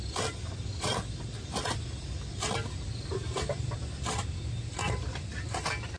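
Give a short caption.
Hammering.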